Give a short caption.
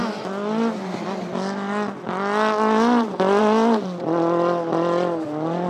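Fiat 500 Abarth rally car engine revving hard as the car slides sideways on snow, the pitch wavering up and down as the throttle is worked.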